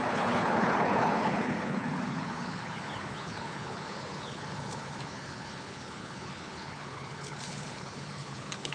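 A vehicle passing by: its road and engine noise swells to a peak about a second in and slowly fades, followed by a steady low engine hum, with a few light clicks near the end.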